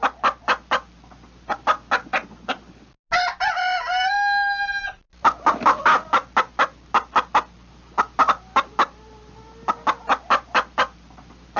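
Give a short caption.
Chickens clucking in quick runs of short clucks.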